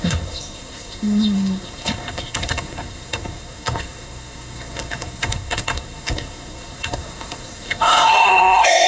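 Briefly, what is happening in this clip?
Fingers typing on a word processor's keyboard, a quick irregular run of key clicks.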